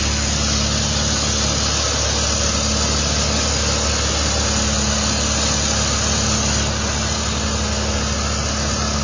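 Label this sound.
engine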